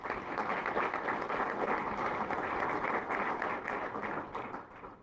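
Audience applauding at the close of a talk, a dense patter of many hands clapping that thins out and fades about four and a half seconds in.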